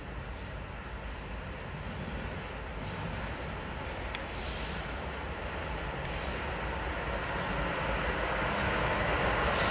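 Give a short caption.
Diesel freight train passing close by.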